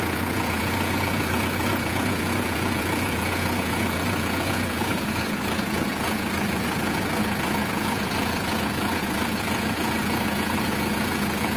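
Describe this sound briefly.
Sonalika DI 750 tractor's diesel engine running steadily as the tractor drives, heard close up from the driver's seat.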